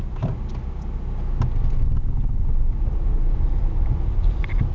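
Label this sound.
car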